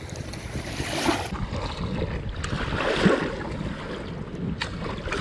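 Small river waves washing and lapping on a sandy shore, with wind buffeting the microphone. A brief, louder scuffle comes about three seconds in.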